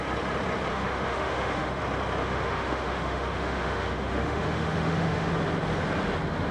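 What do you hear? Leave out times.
FS ALn 668 diesel railcar passing close by, its underfloor diesel engine running under a steady noise of wheels on rails.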